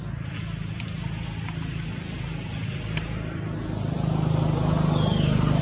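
Steady low engine hum of a motor vehicle, growing louder about two-thirds of the way in as it comes closer, with a few faint ticks.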